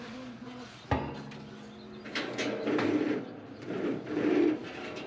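Work noise inside a big square baler's steel bale chamber: a sharp knock about a second in, then scraping and clattering as a man shifts and handles the twine.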